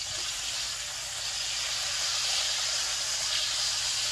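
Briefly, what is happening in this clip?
Sausages sizzling as they brown in oil in a cast iron pan.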